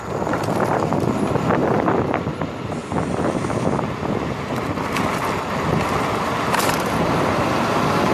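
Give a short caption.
Wind buffeting the microphone and tyre hum from a Nanrobot LS7+ electric scooter riding on asphalt on new fat street tyres.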